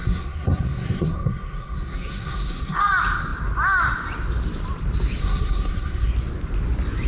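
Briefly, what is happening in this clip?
A crow cawing.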